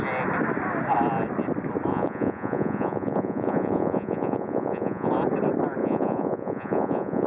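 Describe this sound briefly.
Indistinct, muffled speech running on continuously, mixed with steady rushing wind noise on the microphone.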